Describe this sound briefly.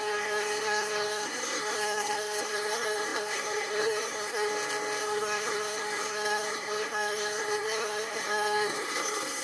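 TIG welding arc buzzing steadily as metal is laid onto an aluminium cylinder head to weld up a hole.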